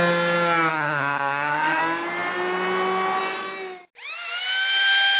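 Makita electric hand planer running and shaving a wooden slab, its motor whine dipping in pitch and recovering as the blades bite about a second in. The sound cuts off abruptly about three and a half seconds in, then a higher whine quickly rises and holds steady with another small dip as the planer is run again.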